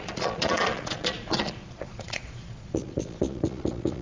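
Dry-erase marker on a whiteboard: short strokes and taps, ending in a quick run of about six taps as a dashed line is drawn.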